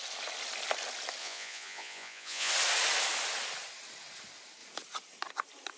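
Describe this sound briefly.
A kitchen knife cutting through sturgeon pieces and citrus fruit, its blade knocking sharply again and again on a wooden cutting board.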